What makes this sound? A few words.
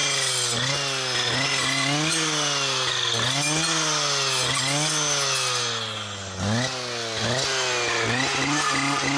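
brushcutter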